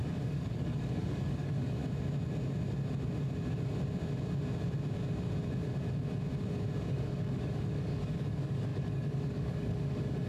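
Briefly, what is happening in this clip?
Cabin noise of an Embraer E170 climbing after takeoff: a steady low drone from its two General Electric CF34-8E turbofans and the airflow.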